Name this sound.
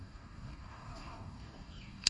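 birds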